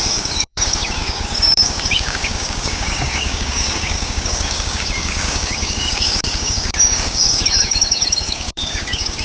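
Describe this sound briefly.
Outdoor birdsong with a steady high trilling chirp running throughout, over a low rumble.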